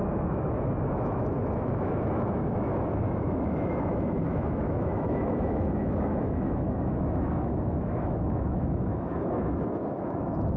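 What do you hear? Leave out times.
Jet airliner passing close by.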